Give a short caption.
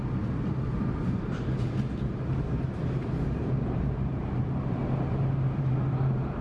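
Vienna U-Bahn train's door-closing warning: a series of about seven short high beeps.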